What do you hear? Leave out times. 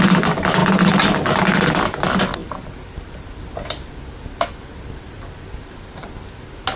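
Nineteenth-century wooden treadle spinning wheel running.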